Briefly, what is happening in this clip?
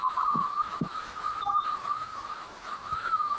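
A faint, steady high-pitched whine that wavers slightly, with scattered faint clicks.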